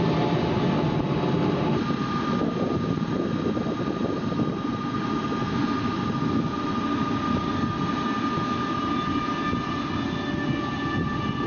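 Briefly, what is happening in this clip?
DB class 146 electric locomotive hauling a double-deck regional express: a steady high electrical whine over the rumble of wheels on rail, fading as the train moves away.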